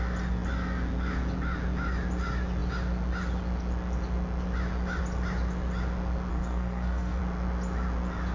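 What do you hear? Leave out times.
Bird calls in runs of quick, repeated notes.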